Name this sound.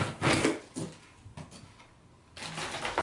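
packaging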